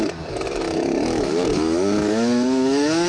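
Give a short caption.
Dirt bike engine under way on a rough trail.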